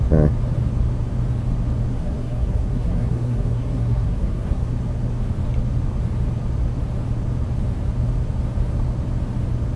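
Steady low hum with an even background hiss: the recording's own background noise.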